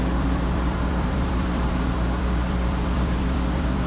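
Room tone: a steady low hum with a faint hiss underneath, unchanging throughout.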